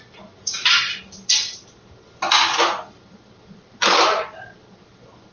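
Metal-on-metal clanks and scrapes as a dilution refrigerator's outer vacuum can is twisted and dropped onto its bayonet clamps: about five sharp metallic knocks, one with a brief high ring.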